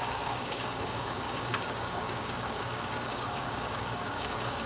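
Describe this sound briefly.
Kitchen faucet running steadily, the stream splashing into a plastic bin full of empty lip gloss tubes.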